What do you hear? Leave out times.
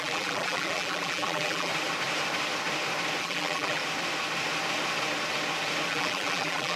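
Power Wheels ride-on toy car held in a burnout: its electric drive motors and gearboxes run flat out in a steady whine as the drive wheels spin in place on the pavement.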